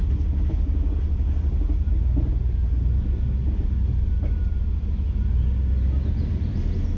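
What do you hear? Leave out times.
Jeep Grand Cherokee driving slowly over a dirt trail, a steady low rumble of engine and tyres picked up by a camera on the hood.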